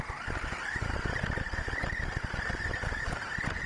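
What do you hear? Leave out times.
HPI Savage XS Flux's brushless electric motor and geared drivetrain whining at speed as the truck drives over grass, heard from a camera mounted on the truck. The whine dips out briefly a few times.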